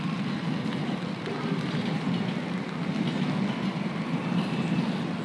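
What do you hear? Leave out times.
Steady rain falling on a city street.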